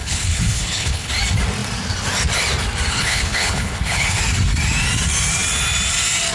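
Tamiya M02L radio-controlled car's electric motor whining as it drives, the pitch rising and falling with the throttle in about three spells, over a low rumble of wind on the microphone.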